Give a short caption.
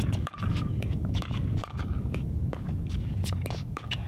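Pickleball rally: paddles striking a hard plastic ball back and forth.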